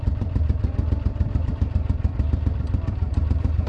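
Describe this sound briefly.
Duck boat's motor running steadily, with an even, fast pulse.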